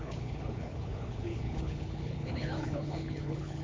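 Street traffic on a busy city street: a steady low engine hum, with a second steady drone joining about one and a half seconds in, and faint voices in the background.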